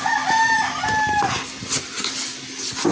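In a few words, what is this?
rooster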